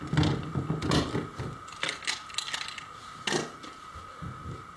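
Hand pop-rivet tool clicking and clinking as rivets are set along a kayak's seam: a string of sharp metallic clicks, the loudest about three and a half seconds in.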